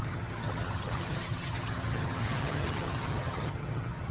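Shallow surf washing in over the sand at the water's edge, with steady wind noise on the microphone. The surf hiss drops away abruptly near the end, leaving mostly the wind.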